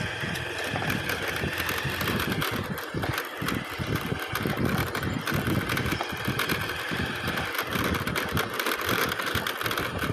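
A pair of bullocks pulling a wooden bullock-racing cart at a run, with irregular thudding of hooves and knocking of the cart, over wind buffeting the microphone and a steady engine drone.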